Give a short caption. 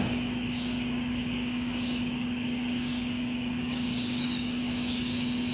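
Steady hiss of a lit gas burner screwed onto a small gas cylinder, over a low steady hum.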